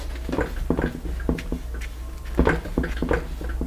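A paintbrush pressed and dabbed against paper, giving scattered light taps and scrapes, over a steady low hum.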